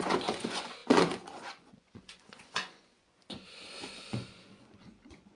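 Handling knocks and clicks as packs of thread-cutting taps are pulled from the lid of a plastic toolbox and the box is handled, the loudest knock about a second in, followed by a soft brushing scrape.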